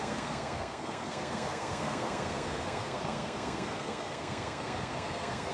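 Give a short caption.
Surf from a calm sea.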